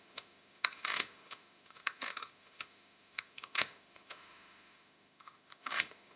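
A 1912 Golden Gem chain adding machine worked with a Bakelite stylus. The stylus is set into the metal chain and pulled down, giving a dozen or so sharp, irregularly spaced clicks and short rattles.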